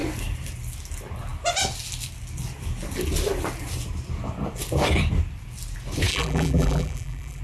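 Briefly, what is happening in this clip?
A squeaky green plush dog toy squeaking as a small dog bites and tugs it.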